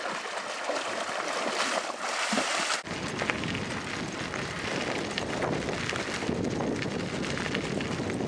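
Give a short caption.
Water splashing and sloshing as a Haflinger horse wades through a lake.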